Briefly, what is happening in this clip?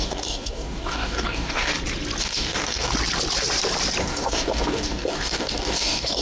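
Hooked trout splashing and thrashing at the water's surface as it is played to the bank and netted.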